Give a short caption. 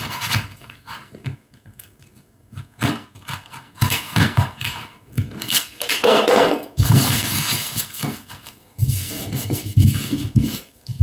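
Snap-off utility knife cutting wallpaper around an electrical socket, guided along a plastic smoothing spatula: irregular scraping, paper rustling and small tearing sounds, with light knocks of the tools on the wall.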